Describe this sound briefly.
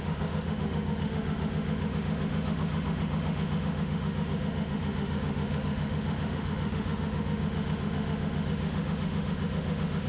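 A fishing boat's engine idling steadily.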